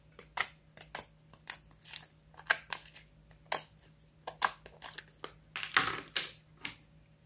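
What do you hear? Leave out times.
Clear slime with confetti being pressed and squeezed out of plastic compartments, giving an irregular string of sharp clicks and popping crackles.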